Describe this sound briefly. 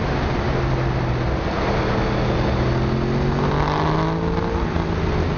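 2009 Yamaha R1's crossplane inline-four engine heard from on board while riding, its note rising and falling with throttle and gear changes.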